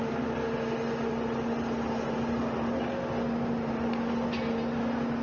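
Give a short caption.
Demolition excavators' diesel engines and hydraulics running with a steady droning hum, with occasional knocks and crunches of concrete being broken.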